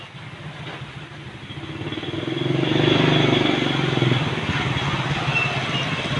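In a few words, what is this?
vehicle engine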